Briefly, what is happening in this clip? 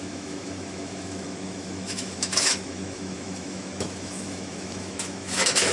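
Small air-cooled single-cylinder engine running steadily, belt-driving a high-volume sprayer pump, a constant mechanical drone. A few short, sharp noises break over it.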